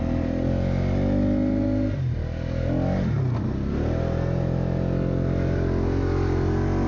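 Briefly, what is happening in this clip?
Polaris four-wheeler's engine running hard through deep snow, its revs dropping and climbing again several times as the rider works the throttle.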